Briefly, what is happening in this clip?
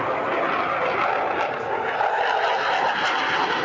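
Saab JAS 39 Gripen fighter in display flight, its single Volvo RM12 turbofan giving a loud, steady rushing jet noise. A whine in it drifts slowly lower in pitch.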